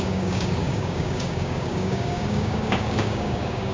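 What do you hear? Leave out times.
Steady drone inside a moving city bus: engine and ventilation hum, with a few faint clicks and rattles.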